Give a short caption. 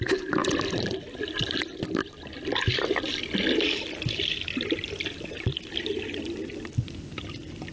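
Muffled sound of seawater picked up by a camera submerged underwater: a low, swelling wash with many irregular clicks and knocks.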